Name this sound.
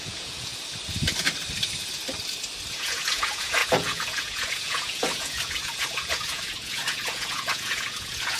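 sink water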